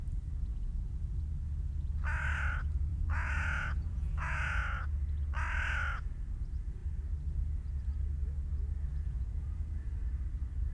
Großziethen, Schönefeld - field ambience
ambience on the open field between Berlin Gropiusstadt and Schönefeld airport. a permanent hum of aircrafts is in the air.
(Sony PCM D50, DPA4060)
28 September, 12:05